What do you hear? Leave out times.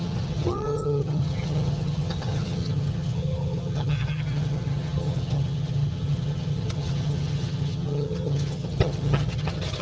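Sportfishing boat's engine running steadily, with a few short rising-and-falling cries over it.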